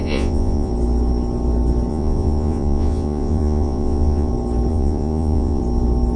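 Steady low hum of running aquarium equipment, an air pump driving a bubbling sponge filter, with a faint high whine held steady over it.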